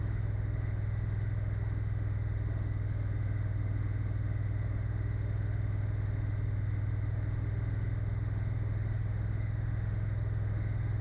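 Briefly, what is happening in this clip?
Triumph Bonneville T120's parallel-twin engine, heard from the bike while riding.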